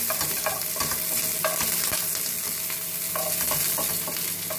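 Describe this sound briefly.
Oil sizzling with a steady hiss in a kawali (wok-style frying pan) as garlic sautés, while a spatula stirs and knocks against the pan in scattered clacks.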